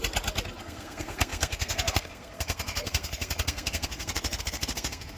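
Tractor diesel engine running with a loud, fast, even chugging beat. It stops briefly a little over one and a half seconds in, picks up again, and eases to a lower, steadier note near the end.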